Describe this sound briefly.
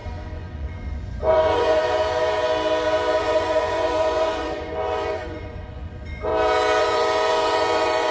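Norfolk Southern freight locomotive's air horn sounding a chord in four blasts at a grade crossing.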